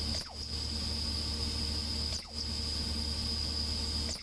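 Track-side flash butt welding plant running steadily: a low engine drone under a strong, high-pitched steady whistle. About every two seconds there is a brief dip with a quick falling sweep.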